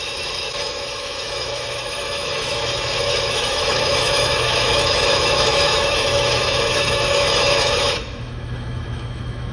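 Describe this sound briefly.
Bench grinder running with a steady hum while a cold chisel is held against the grinding wheel.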